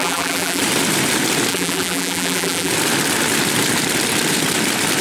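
Many Dolmar 166 two-stroke chainsaws idling together, their engines merging into one steady, dense engine sound with no single saw standing out.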